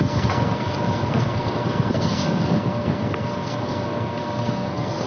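Applause: a roomful of people clapping steadily.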